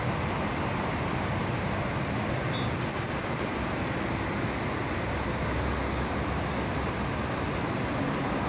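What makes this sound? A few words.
road traffic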